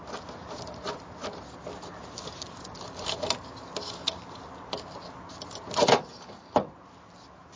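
Hand ratchet with a 7 mm socket clicking in short runs as the centre bolts holding the wiring connectors to a PCM are backed out. Near the end come a few louder knocks and scrapes as the plastic harness connectors are pulled off the module.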